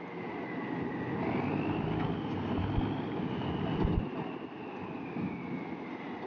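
M35A1 army truck's 7.8-litre White multifuel turbo diesel working under load as it tows a stuck truck out of soft ground, with a high whine that rises about two seconds in, holds, then slowly falls. Two low thumps come about three and four seconds in.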